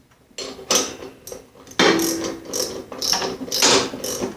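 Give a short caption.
Ratchet wrench clicking in irregular bursts while the idler pulley bolt on a mower deck is tightened.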